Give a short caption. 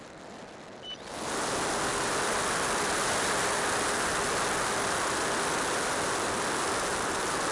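Onboard sound of an RC model plane in flight: airflow rushing over the camera along with the plane's motor and propeller.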